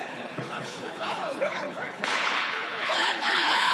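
A single starter's gun shot about two seconds in, sharp and echoing in a large indoor arena, over spectators' chatter; the crowd noise swells after the shot as the relay race begins.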